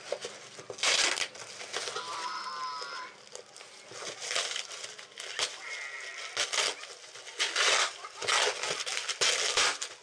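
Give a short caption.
White plastic packaging crinkling and tearing as it is pulled and gathered by hand, in loud, irregular rustles.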